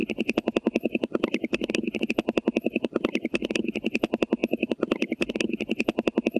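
Shoebill clattering its bill: a rapid, even, machine-gun-like rattle of about ten claps a second, swelling about every two seconds.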